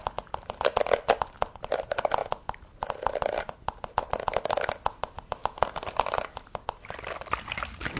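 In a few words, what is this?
hairbrush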